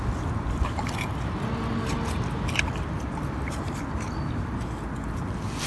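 American Bully dog chewing and licking its lips, with wet mouth clicks scattered through and a louder click near the end, over a steady low rumble.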